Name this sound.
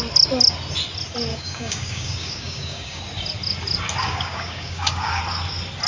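rooster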